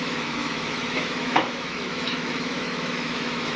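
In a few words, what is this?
knife chop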